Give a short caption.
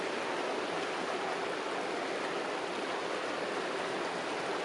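Shallow river water flowing and rippling around branches and over a stone at the bank, a steady, even rushing.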